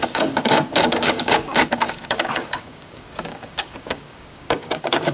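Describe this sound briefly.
Irregular quick clicks and taps of hard plastic being handled, as the radio's perforated plastic back cover and its screws are worked into place.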